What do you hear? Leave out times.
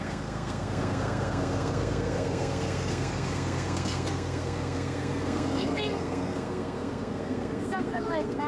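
An engine runs steadily.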